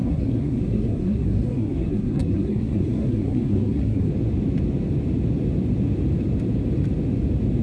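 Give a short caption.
Jet airliner cabin noise in flight: a steady, even rumble of the engines and rushing air.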